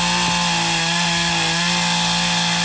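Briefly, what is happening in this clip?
Chainsaw running at high, steady revs.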